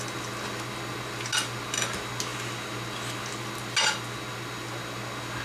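A few faint clicks of a knife and fork against a plate while cutting into a roasted chicken leg quarter, the loudest about three and a half seconds in, over a low steady hum.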